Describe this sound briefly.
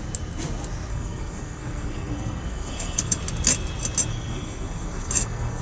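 Hilsa fish being scaled against the fixed curved blade of a boti: faint, scattered scraping clicks.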